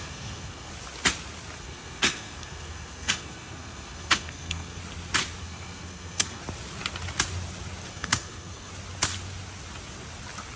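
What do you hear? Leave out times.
Machete blade chopping into wet ground while digging for worms.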